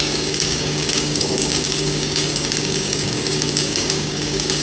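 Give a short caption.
Electric arc welding on mild steel pipe: the arc crackles and sizzles steadily, with a steady low hum underneath.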